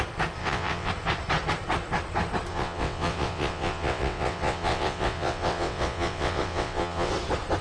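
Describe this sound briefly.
Distant 2-foot narrow-gauge steam locomotive working under load.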